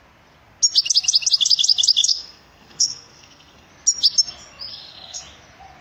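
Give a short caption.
European goldfinch singing.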